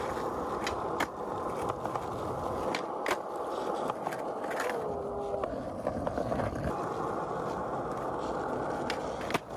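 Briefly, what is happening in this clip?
Skateboard wheels rolling steadily over asphalt, with the board grinding along concrete ledges. Sharp clacks of the board popping and landing come at irregular intervals.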